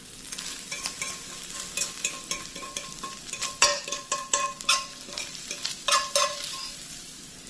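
A metal fork scraping browned sausage crumbles out of a skillet, with repeated scrapes and clinks against the pan; the louder strokes leave the pan ringing briefly.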